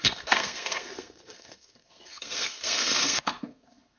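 A cardboard appliance box being opened: a tape seal peeled off, then cardboard and packaging rustling and crinkling. The rustling grows louder and stops abruptly about three and a half seconds in.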